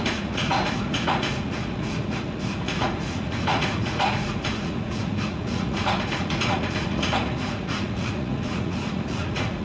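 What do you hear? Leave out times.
Large 2-inch paint brush tapped and dabbed against a stretched canvas, laying on blue paint.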